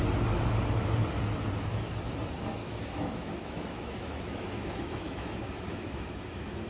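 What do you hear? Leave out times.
Diesel train running past the platform.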